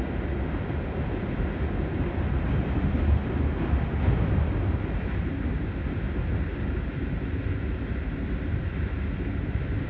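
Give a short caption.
Fertagus electric commuter train running at speed, heard from inside the carriage.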